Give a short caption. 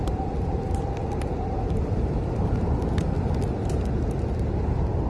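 Snowstorm wind blowing in a steady low rush.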